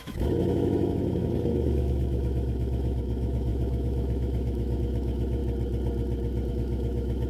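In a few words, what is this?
car exhaust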